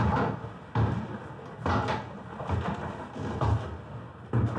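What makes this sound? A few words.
footsteps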